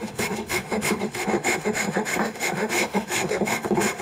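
Metal spokeshave cutting dense osage orange hardwood in quick, short repeated strokes, its blade scraping off shavings.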